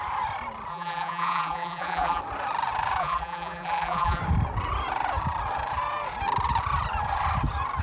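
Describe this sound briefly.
A large flock of sandhill cranes calling all together: a dense, unbroken chorus of many overlapping calls.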